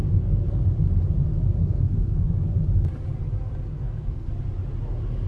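Car interior noise while driving slowly: a steady low rumble from the engine and tyres, a little quieter from about halfway through.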